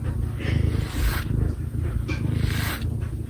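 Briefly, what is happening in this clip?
A black cat purring steadily, with soft scratchy strokes as a brush is drawn over its head and fur.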